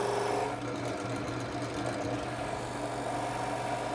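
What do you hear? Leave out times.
Drill press running a buffing wheel against a resonator guitar body, buffing the finish with polishing compound.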